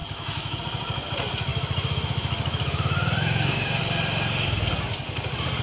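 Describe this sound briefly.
Motorcycle engine pulling away and running as the bike rides along, heard close from the bike-mounted rig.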